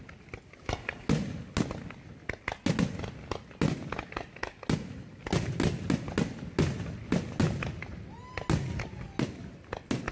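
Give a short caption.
Fireworks display.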